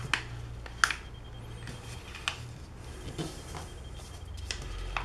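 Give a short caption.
A sheet of paper being folded and creased by hand: soft handling with a handful of short, sharp crackles of the paper, over a steady low hum.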